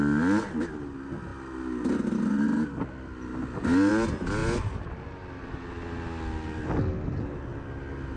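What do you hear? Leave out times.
Single-cylinder dirt bike engine revving up and dropping back over and over while riding, with a few clattering knocks in between.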